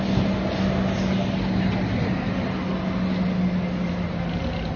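City traffic at a busy junction: road noise from passing buses and cars, with one large vehicle's steady low engine hum that sinks slightly in pitch toward the end.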